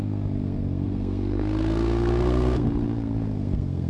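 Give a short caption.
Husqvarna 630 supermoto's single-cylinder four-stroke engine, breathing through FF By Fresco slip-on exhausts with the dB killer removed, repeatedly revving up and backing off.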